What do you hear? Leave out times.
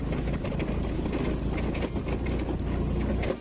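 Vehicle engine running steadily under load on a steep off-road climb, with frequent short knocks and rattles from the rough track.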